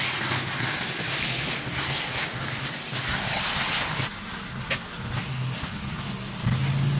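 Goat meat and spice paste sizzling as they sauté in a frying pan while being stirred with a spatula, with scrapes and taps of the spatula on the pan, one sharper tap about five seconds in.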